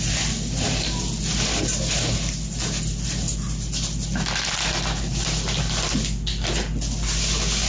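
Flattened green rice flakes (cốm dẹp) being tossed and squeezed by hand in a bowl with fried shallots: soft, irregular rustling and crinkling.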